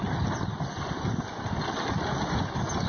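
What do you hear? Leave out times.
Advancing a'a lava flow front, a wall of semi-molten basaltic rubble, with a continuous clinking and clanking of rock blocks crumbling and tumbling off its face.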